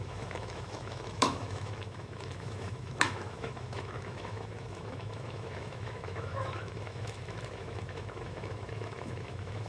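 Pot of leafy greens boiling hard on a gas stove, bubbling steadily over a low hum, while a metal ladle stirs it. The ladle clinks sharply against the aluminium pot twice, about one and three seconds in.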